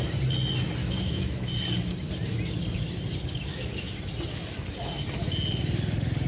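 Birds chirping in short, repeated high calls over a steady low rumble, until all sound cuts off suddenly near the end.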